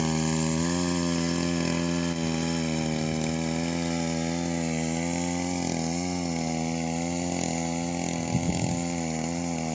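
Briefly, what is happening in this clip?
Small petrol engine of a walk-behind paddy power weeder running steadily under load as it works between rice rows, its pitch wavering slightly and growing a little fainter as it moves away.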